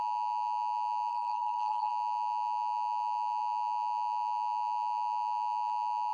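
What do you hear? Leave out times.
Emergency Alert System broadcast signals.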